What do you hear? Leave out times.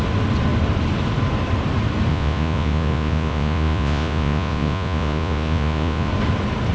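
Double-stack intermodal freight train rolling past at steady speed: a continuous low rumble of wheels on rail, with a thin steady whine above it.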